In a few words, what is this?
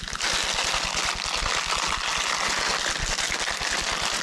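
plastic bag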